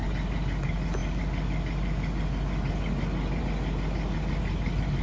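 1963 Cadillac Series 62's 390 V8 idling steadily, heard from behind the car at the exhaust, with an even, low exhaust note that sounds like a boat.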